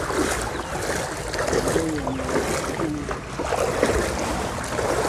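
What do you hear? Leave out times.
Legs wading through shin-deep floodwater, the water sloshing and swishing with each step, with wind rumbling on the microphone.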